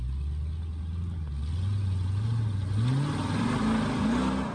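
Off-road Jeep's engine running low and steady, then revving up and down in several surges about two seconds in as it climbs over rocks, with a hiss of noise alongside the revs.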